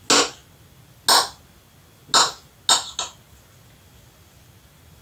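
Kitchen knife chopping boiled potato against a cutting board: five sharp knocks about a second apart, the last two close together, then quiet.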